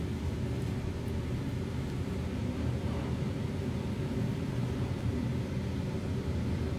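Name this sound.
spoon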